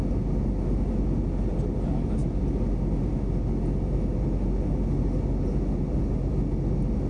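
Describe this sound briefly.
Jet airliner cabin noise: the turbofan engines and airflow heard from inside the cabin as a steady drone with a faint constant tone.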